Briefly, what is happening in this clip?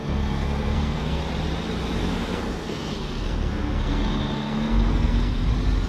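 Heavy truck driving past.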